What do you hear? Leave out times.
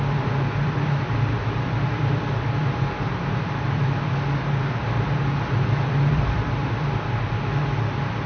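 Steady room noise: an even hiss over a low hum, with a faint steady whine above it and no distinct events.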